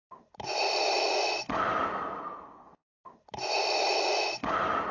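Heavy breathing close to the microphone: two slow breaths, each a loud rush of air that fades away, about three seconds apart.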